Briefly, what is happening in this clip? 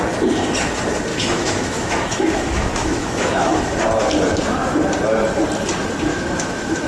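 Hoofbeats of a horse cantering on the dirt footing of an indoor riding arena, a run of soft irregular thuds, with faint indistinct voices now and then.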